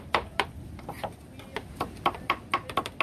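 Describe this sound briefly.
Two knives chopping raw tuna meat on plastic cutting boards.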